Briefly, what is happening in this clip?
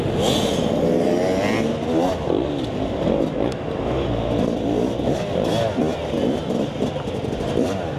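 Yamaha YZ250X two-stroke dirt-bike engine revving up and down constantly as it is ridden over rocks and dirt, with other dirt bikes' engines revving alongside. Short clatters come from the bike working over the rocks.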